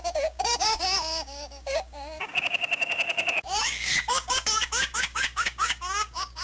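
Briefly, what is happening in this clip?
A run of recorded laughter clips spliced one after another, several different voices laughing in quick bursts.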